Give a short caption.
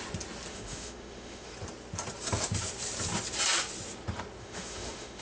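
Cardboard shipping box being handled and its flaps opened: irregular scraping and rubbing of cardboard, mixed with rustling from a jacket sleeve brushing close by, in a series of short scrapes.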